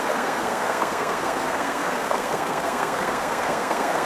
Près du nant du Forezan une petite rivière au calme près de la ferme du Forezan à Cognin.
France métropolitaine, France, 29 July 2021